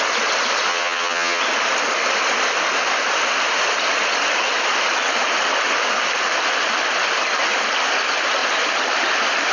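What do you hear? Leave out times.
Small shallow river running over riffles: a steady rush of flowing water.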